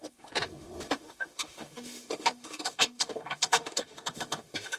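Irregular small metal clicks and scrapes of a hand tool loosening and sliding the lower blade-guide bearings under a bandsaw table.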